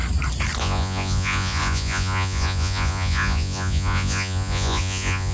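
Stray cat with poor oral health chewing raw fish: quick, irregular wet chewing and smacking clicks.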